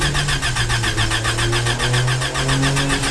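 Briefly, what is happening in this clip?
Car engine on E85 being cold-started: it fires roughly, its revs rising and falling unevenly as it struggles to keep running. A hard cold start of the kind typical of E85.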